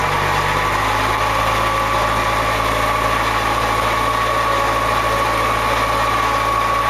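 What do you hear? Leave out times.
Motorboat engine running steadily as the boat moves along the river, its note shifting slightly a couple of times.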